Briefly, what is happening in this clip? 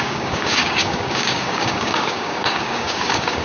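Sheet of coloured paper being folded and creased by hand: irregular rustles and crinkles.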